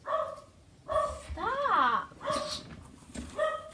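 A dog giving several short yelps and one longer whining call that rises and falls in pitch.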